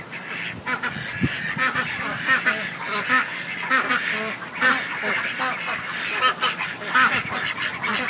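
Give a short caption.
A flock of Indian Runner ducks quacking.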